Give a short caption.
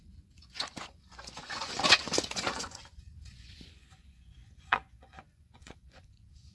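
Hammer striking nails into wooden planks: a few single blows.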